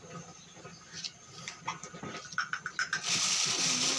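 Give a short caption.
Scattered small clicks and taps of hands handling things at a table.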